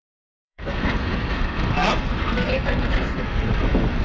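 Steady road and engine noise inside a Smart fortwo's cabin at highway speed, starting under a second in and heaviest in the low rumble.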